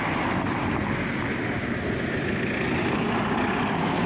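Road traffic: cars driving past on the street, a steady rush of tyre and engine noise.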